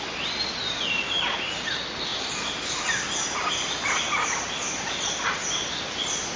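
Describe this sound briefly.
Green parrots calling in the wild, a run of squawks that arch up and drop in pitch, one after another.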